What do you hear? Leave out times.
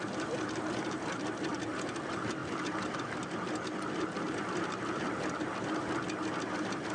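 Live-steam miniature Mogul locomotive running fast, heard close up from a camera mounted on the engine: a steady, rapid clatter of exhaust beats and running gear on the rails.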